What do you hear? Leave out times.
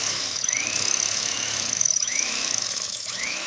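Electric carving knife running as it cuts through mattress foam: it switches on suddenly with a steady high whine.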